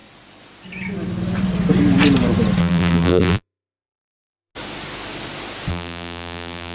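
Steady background noise of a field recording: a low electrical hum with faint voices under it, then a sudden cut to dead silence for about a second, followed by an even hiss.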